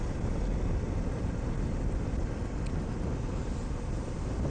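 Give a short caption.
Ride on a motorcycle carrying three people: steady wind rush on the microphone over the engine running.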